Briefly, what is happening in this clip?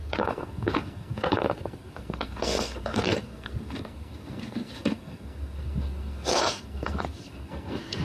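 Plastic doll-house toys knocking and clattering as they are handled, a string of short irregular knocks with a few louder ones.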